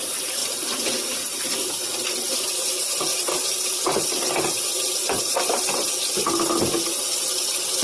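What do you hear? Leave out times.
Kitchen faucet running steadily into a stainless sink while dishes are rinsed by hand, with scattered knocks and clatters of dishes being handled under the stream.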